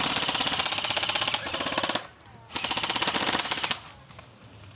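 Airsoft rifle firing on full auto in two rapid bursts: a long one of about two seconds, then, after a short pause, a shorter one of about a second.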